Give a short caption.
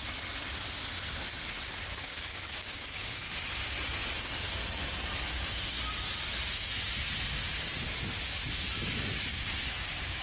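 Long freight train of empty wagons rolling past, its wheels giving a steady low rumble on the rails.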